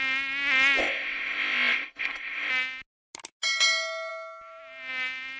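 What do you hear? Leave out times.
Mosquito buzzing.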